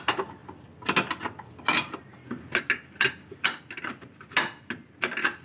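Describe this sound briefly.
Hand tools working on a Perodua Myvi's front strut mounting: many short metallic clicks and clinks of a spanner on the strut-top nut.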